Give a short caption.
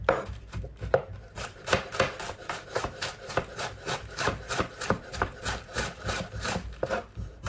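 Kitchen knife rapidly shredding a half head of cabbage on a wooden cutting board.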